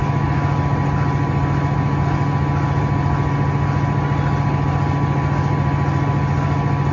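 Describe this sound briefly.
Electrolux LTA15 Turbo Acqua Jet top-loading washer with a direct-drive motor, spinning its basket at high speed in the final 1000 RPM spin. It makes a steady, unchanging hum: a strong low drone with a higher steady whine on top.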